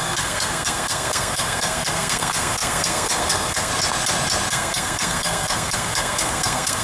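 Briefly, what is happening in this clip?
Toaster oven's mechanical timer ticking steadily and evenly while the oven heats a circuit board for solder reflow.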